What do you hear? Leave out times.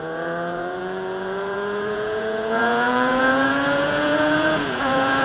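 Inline-four sportbike engine accelerating through the gears: revs climb and drop back at quick upshifts several times.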